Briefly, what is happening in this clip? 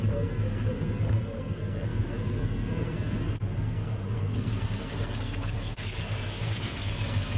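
Cooking oil poured into a wok, with a steady low hum underneath.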